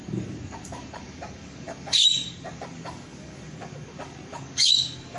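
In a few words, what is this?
starling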